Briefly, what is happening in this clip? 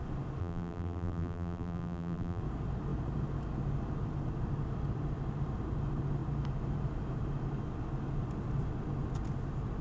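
A car driving, heard from inside the cabin: a steady low engine hum and road noise.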